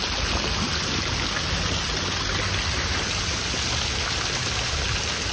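Fountain jets splashing steadily into a stone basin, an even rush of falling water heard up close.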